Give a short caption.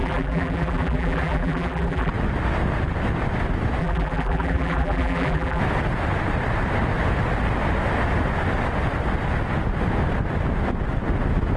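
Steady wind rushing over the microphone of a camera on a motorcycle at highway speed, with the motorcycle's running and road noise underneath.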